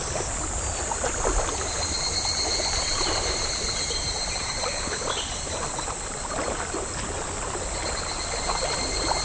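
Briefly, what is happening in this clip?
Shallow mountain stream babbling over a pebble bed.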